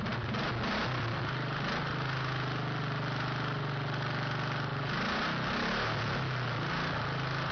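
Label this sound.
tractor engine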